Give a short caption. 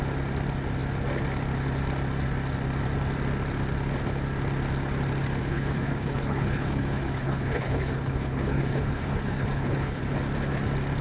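A small off-road vehicle's engine running at a steady, even speed while driving, with its tyres crunching over a gravel track.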